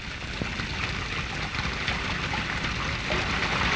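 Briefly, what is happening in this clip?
Steady rushing, trickling noise like running water, with small crackles through it.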